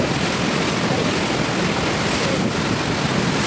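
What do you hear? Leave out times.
Rhine Falls waterfall and the churning whitewater at its foot, a steady rushing heard from a boat close below the falls.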